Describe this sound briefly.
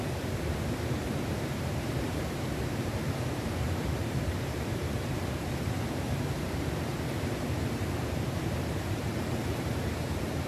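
Tellico River water rushing, a steady unbroken rush with no rise or fall.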